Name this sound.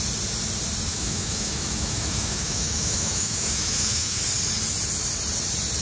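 spray gun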